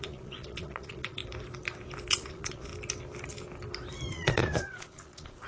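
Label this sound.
kitten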